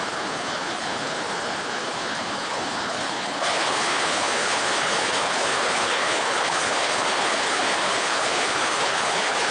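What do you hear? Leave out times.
Steady rush of falling water from a waterfall.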